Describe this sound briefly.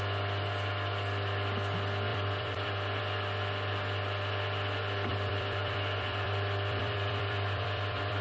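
Milling machine running steadily with its spindle turning a coaxial centering indicator; the motor gives a strong, even hum that does not change.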